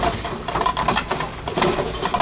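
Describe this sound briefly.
Plastic 3D printer filament spools clattering, knocking and clicking as they are handled and slid onto a spool rack rod.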